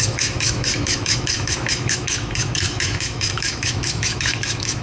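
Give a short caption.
Fork beating raw eggs in a ceramic plate.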